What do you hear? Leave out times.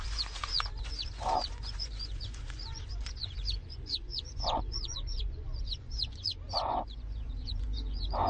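Newly hatched chicks peeping rapidly in short, high, falling cheeps.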